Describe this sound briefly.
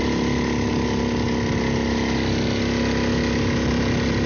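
Parsun 2.5 hp four-stroke single-cylinder outboard motor running at low speed.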